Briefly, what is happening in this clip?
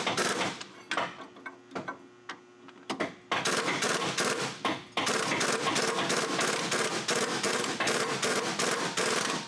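Pneumatic impact wrench hammering as it drives suspension bolts on the front upper control arm of a truck. It runs in bursts.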